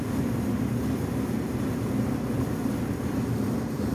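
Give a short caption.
Steady mechanical drone of running machinery: a constant low hum over an even hiss, unchanging throughout.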